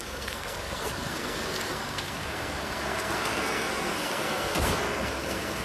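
A motor vehicle running nearby, its noise growing slightly louder through the middle, with one sharp thump near the end.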